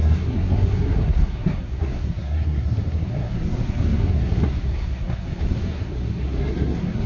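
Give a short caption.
Cabin sound of a Hyundai New Super Aerocity city bus under way: its C6AF Q290 CNG engine and drivetrain give a loud, steady low rumble.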